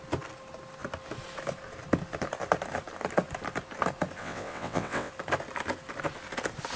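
Cat's claws raking a corrugated cardboard scratcher: a string of irregular scratchy clicks that thickens after a couple of seconds and thins out near the end.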